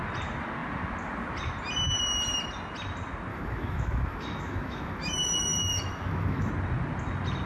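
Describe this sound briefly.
Blue jay calling.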